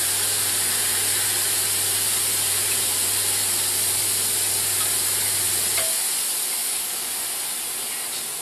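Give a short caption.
Terrarium misting system running: the micro-mist nozzles hiss steadily over the low, even hum of its pump.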